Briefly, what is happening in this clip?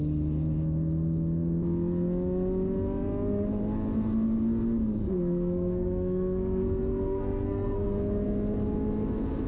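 Nissan SR20VE 2.0-litre four-cylinder in a 1994 Sentra SE-R at full throttle on track.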